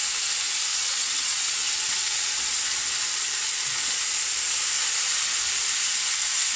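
Chicken tikka shashlik skewers sizzling steadily on a hot cast iron grill pan greased with butter ghee.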